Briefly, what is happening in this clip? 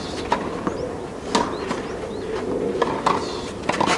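Tennis ball being struck by rackets and bouncing on the court during a rally.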